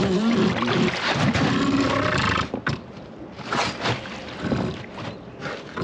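A large wels catfish thrashing and splashing against the side of an inflatable boat as an angler grabs for it by hand, with his strained grunts mixed in. The heavy splashing stops about two and a half seconds in. Shorter splashes and brief vocal sounds follow.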